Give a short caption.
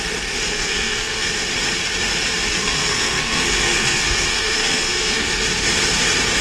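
Onboard sound of a racing rental kart: its engine running hard continuously, pitch rising and falling through the corners, under a dense mechanical rattle.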